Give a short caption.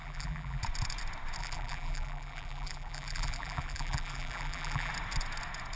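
Mountain bike descending a dirt singletrack at speed: a steady rush of wind and tyre noise with scattered sharp knocks and rattles as the bike hits bumps, picked up by a camera riding on the bike.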